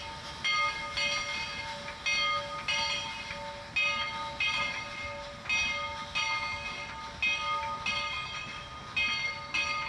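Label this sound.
locomotive bell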